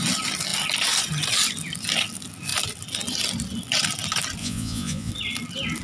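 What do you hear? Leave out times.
A small fire of dry leaves crackling with irregular sharp pops and snaps as it burns, roasting dried red chillies in the flames.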